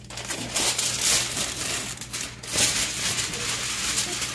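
Heavy-duty aluminium foil crinkling as a sheet is drawn off the roll and handled over a glass baking dish. It comes as a rustle with a few louder crackling bursts.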